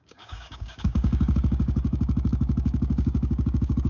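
2016 Honda Rubicon ATV's single-cylinder engine cranked briefly and catching about a second in, then idling steadily with an even, rapid pulse through its newly fitted RJWC Mud Edition aftermarket exhaust.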